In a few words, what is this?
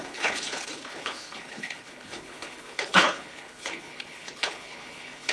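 paper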